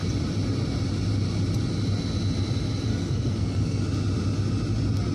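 Steady low drone of a motorboat engine running at constant speed, with a rush of wind and water over it.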